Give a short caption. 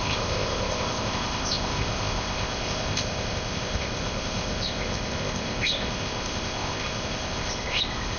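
Small birds at a seed feeder.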